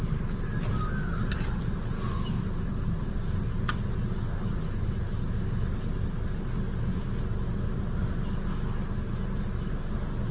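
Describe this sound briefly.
Isuzu D-Max ute's diesel engine idling, a steady low rumble.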